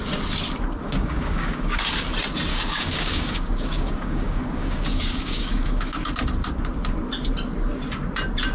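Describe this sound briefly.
Washed rice being scooped out of a pan with a plastic scoop and tipped into a pot, giving scattered scrapes, clinks and knocks of scoop against metal cookware.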